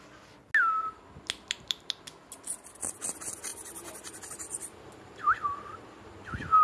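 Doberman puppies whining: three short, high whimpers, each dropping in pitch and then holding, about half a second in and twice near the end, with light ticks and scratches in between.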